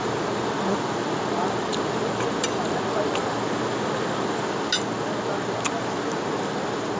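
A metal spoon clicking against a plate a few times while eating, the sharpest click about four and a half seconds in, over a steady outdoor rush of background noise.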